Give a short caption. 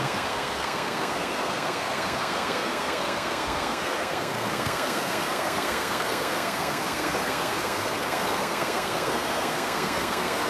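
Steady, even rushing of distant river water flowing over the rapids in the gorge below.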